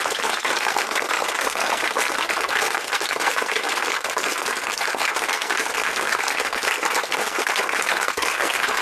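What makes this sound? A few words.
applause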